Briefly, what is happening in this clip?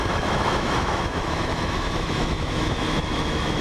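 Motorcycle engine running at road speed under a heavy rush of wind on the camera microphone. The engine note holds.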